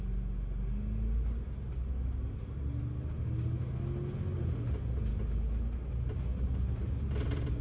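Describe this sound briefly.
A Dennis Enviro500 MMC double-decker bus on the move, heard from inside.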